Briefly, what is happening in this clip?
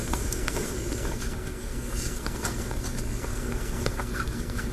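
Glossy chromium Panini Prizm baseball cards flipped through one at a time in the hands: a faint patter of light clicks and slides as each card comes off the stack, with a few sharper clicks, over a steady low hum.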